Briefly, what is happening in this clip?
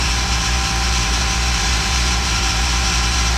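Steady electrical hum and hiss with no speech: the noise floor of a wired handheld microphone, with mains hum.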